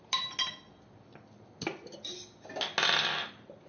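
Stainless steel kitchenware and a spoon clinking and scraping: a few sharp ringing clinks, then a longer scraping rattle about three seconds in, as a spice is scooped from a steel container.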